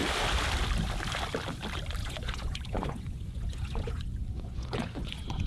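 Sea water splashing and slapping against the side of an inflatable boat, with a louder rush of spray in the first second and a steady wind rumble on the microphone.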